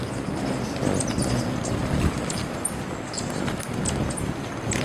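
Hummingbirds crowding a nectar feeder: a steady low whir of many wingbeats with scattered short, high chips and squeaks.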